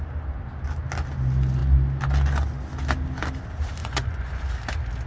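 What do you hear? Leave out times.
Bubble wrap crinkling and crackling in scattered sharp snaps as it is cut and pulled open with a box cutter, over a steady low rumble.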